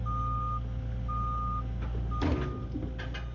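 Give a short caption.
CAT 305 mini excavator's diesel engine running as it tracks down a trailer's loading ramps, its travel alarm beeping steadily, with a few sharp clanks along the way.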